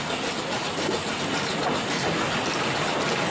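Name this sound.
steam train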